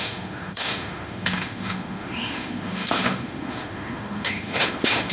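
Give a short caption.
Vegetables being washed by hand in a steel pot of water: splashing and sloshing.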